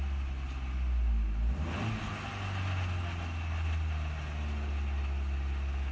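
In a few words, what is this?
car engine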